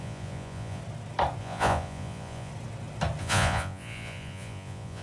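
Vinyl deco tile planks knocking and clacking as they are handled and set down on the floor: four sharp knocks, the loudest about three and a half seconds in.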